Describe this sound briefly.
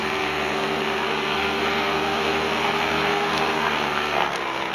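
Tandem paramotor trike's engine at high throttle for the take-off run.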